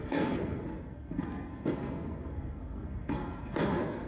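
Tennis racket striking the ball on a serve, twice, about three and a half seconds apart, each crack followed by the echo of an indoor tennis hall. Fainter knocks of the ball landing come between them.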